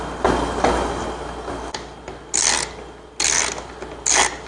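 Hand socket ratchet clicking in short bursts, about four strokes in the second half, as a fender bolt on a motorcycle's tail section is loosened.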